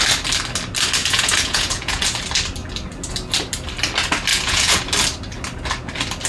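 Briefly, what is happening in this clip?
Foil trading-card pack wrapper crinkling and crackling as it is opened by hand, in irregular bursts of small clicks.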